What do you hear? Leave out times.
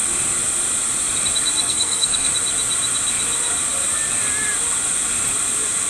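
A steady high-pitched hiss.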